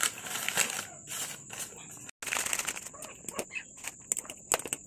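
Newspaper cone crinkling and rustling as cooked pea sundal is spooned into it, with a few sharp clicks and taps.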